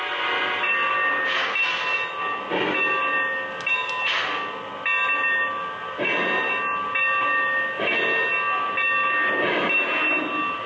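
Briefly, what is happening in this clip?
O scale model Santa Fe 4-8-4 Northern steam locomotive's onboard sound system.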